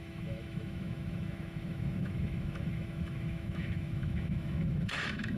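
Jigging JawJacker automatic hook setter tripping: about four and a half seconds in, a sudden loud snap as its spring-loaded arm flips the rod upright to set the hook on a biting fish, followed by a couple of small clicks, over a steady low rumble.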